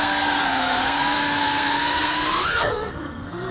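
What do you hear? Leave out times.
GEPRC Cinelog 35 cinewhoop FPV quadcopter's brushless motors and 3.5-inch ducted propellers whining steadily in flight.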